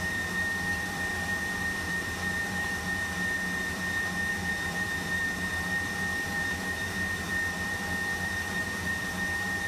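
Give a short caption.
KitchenAid Professional 600 stand mixer running steadily at speed 4, its wire whip beating a foamy egg-and-sugar sponge-cake batter, with a constant high motor whine.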